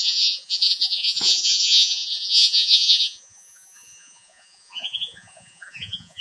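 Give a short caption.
A birdsong lure call played from an MP3 speaker.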